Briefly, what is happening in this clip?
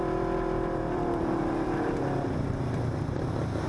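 Side-by-side UTV's 1000 cc parallel-twin engine running under way at a steady cruise, heard from on board.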